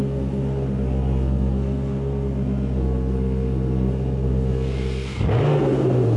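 Maserati Quattroporte's 4.2-litre V8 idling steadily through a Tubi Style sports exhaust, with a deep, even idle note in an underground car park. About five seconds in it is blipped once, the pitch jumping up and falling back to idle over about a second.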